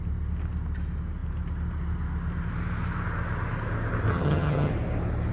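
A vehicle engine idling with a steady low hum, while a rush of noise swells and fades about three and a half to four and a half seconds in.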